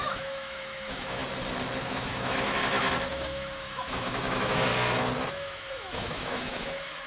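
Electric demolition hammer with a chisel bit hammering at old ceramic floor tiles and the bed beneath, chipping them up. It runs in bursts of a second or so with short pauses between.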